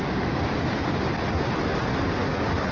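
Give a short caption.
Waterfall pouring down a rock face into a pool: a steady rush of falling water.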